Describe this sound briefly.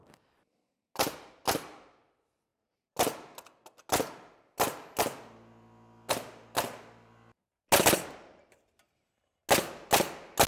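Hammer blows on a heavy timber upright, sharp strikes in pairs and threes, knocking the glued post into place.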